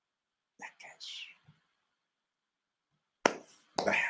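A single sharp hand clap about three and a half seconds in, after a pause broken only by one soft, whispered word.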